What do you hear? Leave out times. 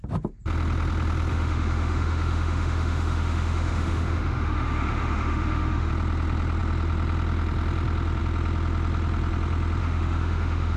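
Diesel engine of an International tractor with a front loader, running steadily.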